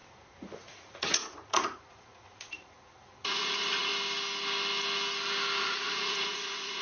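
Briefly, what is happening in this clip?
A few sharp clicks and knocks as a boring-bar holder is fitted to a quick-change toolpost.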